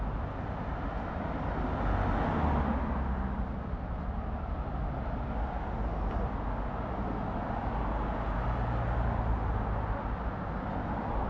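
Road traffic noise: a steady hum of passing cars with a low rumble, swelling as a vehicle passes about two and a half seconds in.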